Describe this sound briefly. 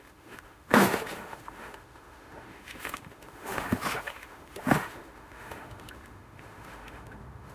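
Thin ice on a shallow creek cracking and crunching under boots as it is stepped through, in about ten irregular sharp breaks, with water sloshing beneath.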